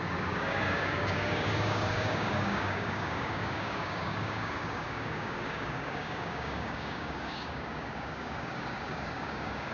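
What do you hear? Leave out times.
Road traffic: cars, taxis and minibuses driving past in a steady rush.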